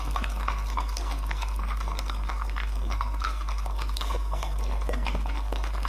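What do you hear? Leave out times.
Boxer dog licking and slurping yoghurt remains out of a plastic yoghurt cup: a continuous run of quick wet licks and smacks of the tongue against the plastic.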